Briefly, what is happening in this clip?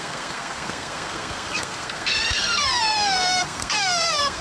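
Otter calls.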